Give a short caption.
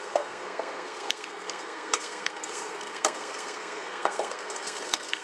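A wooden spatula scraping and tapping against a non-stick pan as dry-roasted whole spices (dried red chillies, coriander seeds, cardamom, cinnamon) are tipped into a steel mixer-grinder jar, the seeds pattering into the jar.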